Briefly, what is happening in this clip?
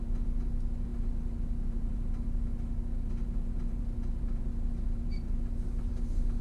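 City bus engine idling while the bus stands still, heard from the driver's cab: a steady low rumble with a constant hum.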